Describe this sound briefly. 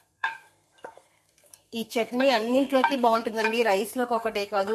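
Fried tomato and peanut mixture being spooned into a stainless-steel mixer-grinder jar: a few light scrapes and short metallic clinks of a spoon against the steel.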